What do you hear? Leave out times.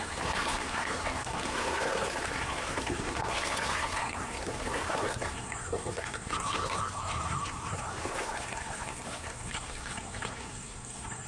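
Kayak paddle strokes splashing in a flowing creek.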